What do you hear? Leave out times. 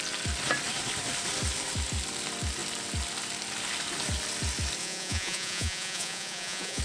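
Pompano fillets sizzling as they fry in hot olive oil in a nonstick frying pan.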